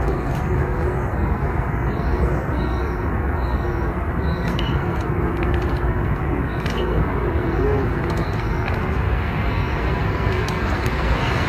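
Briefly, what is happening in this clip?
Outdoor bird sounds: scattered short chirps and a low, wavering cooing call over a steady background rumble, with a few faint clicks.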